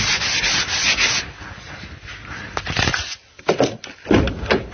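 A hand rubbing across a dusty surface, a scratchy rub for the first second and a half. It is followed by a few scattered clicks and knocks, the loudest a thump about four seconds in.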